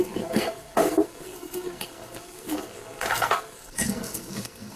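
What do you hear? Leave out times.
Cut vegetable pieces dropped and pushed by hand into a large 5-litre glass jar: irregular knocks and clinks against the glass.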